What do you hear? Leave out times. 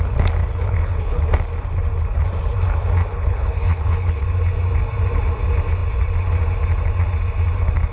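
Wind buffeting a handlebar-mounted camera's microphone on a road bike moving at about 30 mph, a steady low rumble over the hiss of tyres on asphalt, with occasional sharp clicks from the bike.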